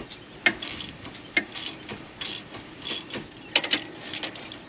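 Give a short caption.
Hand ratchet wrench clicking as it loosens and backs off the U-bolt nuts that clamp a trailer leaf spring to the axle.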